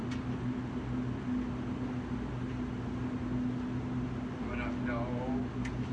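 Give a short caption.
Steady low mechanical hum.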